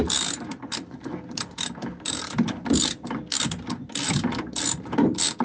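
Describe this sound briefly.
Ratchet wrench clicking in quick, uneven strokes as a bolt on an inboard boat engine's mount is turned.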